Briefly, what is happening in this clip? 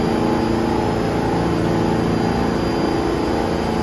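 New York City subway train running, a steady drone with several humming tones that waver slightly.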